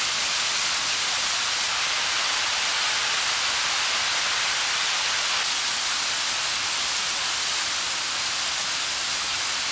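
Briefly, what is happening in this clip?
Whitewater rapids of a mountain river rushing: a steady, even noise of fast-flowing water.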